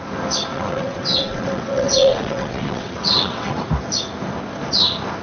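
A bird chirping repeatedly: short, high notes that fall in pitch, about one a second.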